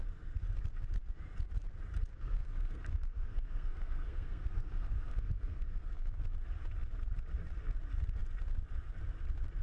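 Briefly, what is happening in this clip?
Wind rushing over an action camera's microphone during a fast downhill mountain bike descent, with a constant clatter of small knocks and rattles from the bike running over rough dirt, boards and gravel.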